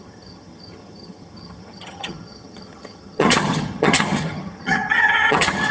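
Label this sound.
nail gun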